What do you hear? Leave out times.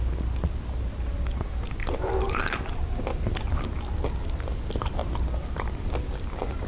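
Close-miked eating of roasted chicken wings.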